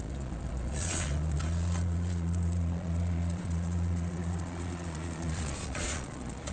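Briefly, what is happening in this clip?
Wood fire crackling and hissing inside a wood-fired pizza oven.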